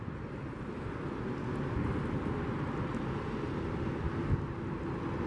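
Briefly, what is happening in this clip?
Boeing 737's CFM56 jet engines running at taxi power.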